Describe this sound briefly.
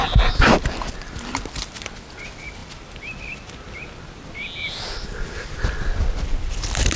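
Cat playing with a mouse in the grass right at a ground-level camera.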